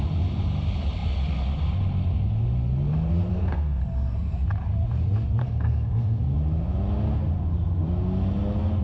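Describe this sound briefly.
Off-road vehicle engines running and revving as they push through deep mud.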